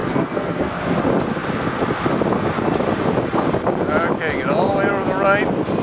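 Steady rush of engine, tyre and wind noise inside the cabin of a BMW 335i driven at speed around a race track.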